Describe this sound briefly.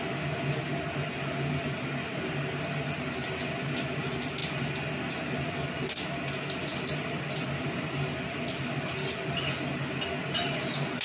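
Whole spices (cumin seeds, bay leaf, dried red chilli, whole garam masala) frying in hot oil in an aluminium kadai, crackling and popping now and then over a steady low hum.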